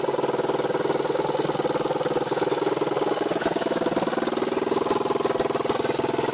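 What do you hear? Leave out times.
1990 KTM LC4 600's single-cylinder four-stroke engine idling steadily on its first run after at least two years unused, with its silencer removed. Its speed wanders slightly a few times.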